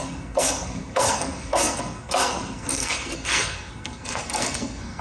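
Sharp metallic clicks and knocks from a hand tool working a bolt on a tailgate table's metal mounting plate: about one every half second at first, then fainter and more irregular.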